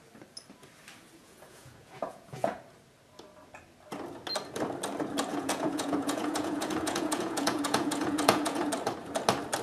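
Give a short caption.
Domestic sewing machine stitching a seam in two runs of rapid, even needle strokes.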